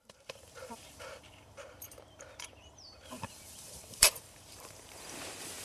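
Rustling of people moving through tall wet grass, growing louder over the last second or so, with a single sharp click about four seconds in.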